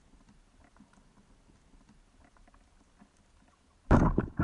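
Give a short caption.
Underwater, faint scattered clicking and crackling.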